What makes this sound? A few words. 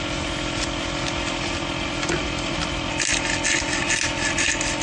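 frying pan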